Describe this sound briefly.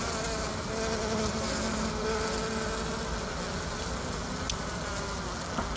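Honey bees buzzing at close range, a steady hum that wavers in pitch.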